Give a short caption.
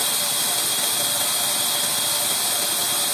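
Large vertical band saw running steadily while a plank of reclaimed timber is fed through the blade and cut lengthwise.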